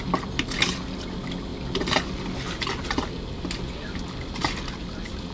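Scattered light clicks and taps of hands handling and pressing a rubber sealing ring into the metal flange of an anchor windlass motor, over a steady low hum.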